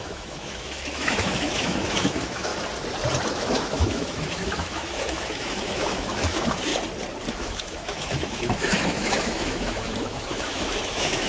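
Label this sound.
sea waves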